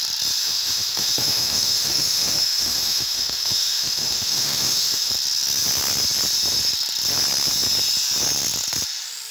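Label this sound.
angle grinder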